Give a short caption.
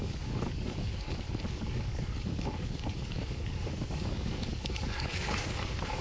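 Wind rumbling on the microphone of a camera carried on a moving mountain bike, with frequent rattles and knocks from the bike running over rough trail.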